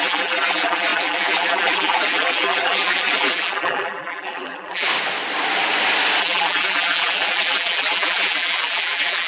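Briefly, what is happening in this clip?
Fully automatic chain link fence machine running as it weaves single PVC-coated wire into mesh: a loud, dense, continuous mechanical clatter that briefly drops away a few times.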